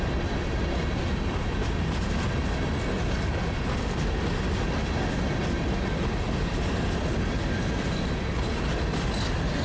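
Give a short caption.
A freight train of coal hopper cars rolling past with a steady rumble and the clickety-clack of wheels over rail joints.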